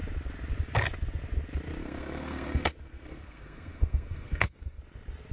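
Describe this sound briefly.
Dirt bike engine revving up and down as the bike is ridden hard along a rough trail, with a heavy low rumble and clatter from the ground.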